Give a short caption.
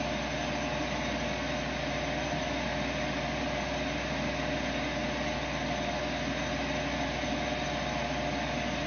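Band sawmill machinery running steadily without cutting: a loud, even machine hum with several steady tones and a hiss.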